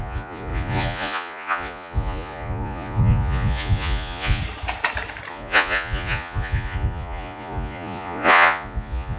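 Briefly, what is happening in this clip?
Sheet of lined notebook paper being folded and creased by hand, with rustling and small crinkles and taps throughout.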